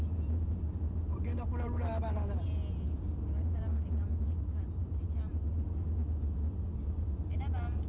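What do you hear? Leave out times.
Steady, loud low rumble of a car on the move, heard from inside the cabin, with a woman's voice speaking over it at times.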